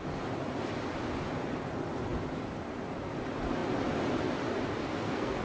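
Strong blizzard wind blowing in a steady, dense rush, growing a little stronger about four seconds in.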